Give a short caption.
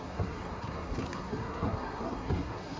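Wind rumbling on the camera microphone as a fishing kayak moves over the water.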